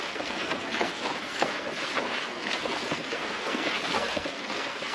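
Water rushing and splashing along the hull of a Hobie Lynx pedal kayak cutting through a lake at about 6–7 km/h: a steady churning hiss of the bow wave and wake, with small splashes.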